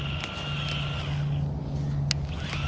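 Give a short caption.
Electric motor of an RC rally car whining as the car accelerates.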